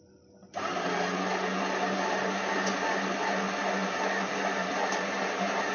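Electric meat grinder switching on about half a second in, then running steadily with a low motor hum as food is pressed down its feed tube with a plunger.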